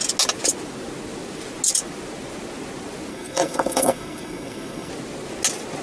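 Scattered light clicks and taps from handling a plastic-framed 18650 battery pack and its wires. A short rattly cluster of clicks comes about three and a half seconds in, and a last single click near the end.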